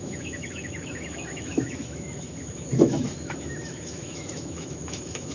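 Open-air riverside ambience: birds chirping faintly and a steady high-pitched insect drone. A light knock about one and a half seconds in and a louder thump about a second later come from handling on the boat.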